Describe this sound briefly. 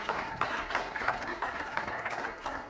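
Small audience applauding: dense, steady hand clapping.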